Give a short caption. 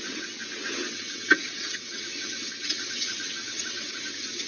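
Steady, even hiss of outdoor background ambience, with a few faint clicks.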